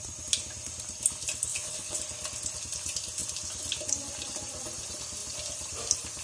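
Lavang latika pastries deep-frying in hot ghee: a faint steady sizzle with scattered small pops and crackles, over a low steady hum.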